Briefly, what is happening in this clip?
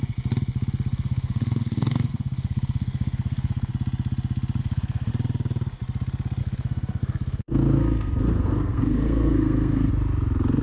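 Dirt bike engine running.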